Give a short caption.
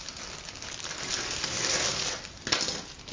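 Plastic packaging crinkling and rustling as a foam RC plane part is handled and unwrapped.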